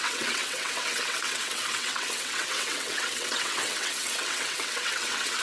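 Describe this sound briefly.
Whole fish frying in hot oil in a deep pot: steady sizzling with fine crackling.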